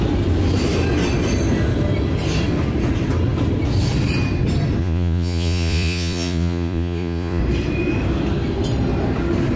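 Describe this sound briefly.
Double-stack intermodal freight cars of a Canadian National train rolling steadily past: a continuous rumble of steel wheels on rail.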